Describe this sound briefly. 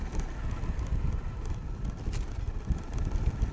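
Onboard audio of a Traxxas X-Maxx electric RC monster truck driving over rough grass and gravel: a heavy, uneven rumble of the chassis and tyres jolting over the ground, with a faint steady whine from the brushless drivetrain and a couple of sharp clicks.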